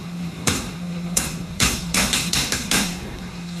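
Computer keyboard keys clicking as the space bar is tapped repeatedly, about seven sharp clicks roughly a third to half a second apart.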